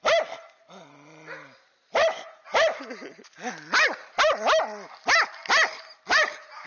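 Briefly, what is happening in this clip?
A dog barking repeatedly and excitedly at a hedgehog curled into a defensive ball, in quick loud volleys of short barks.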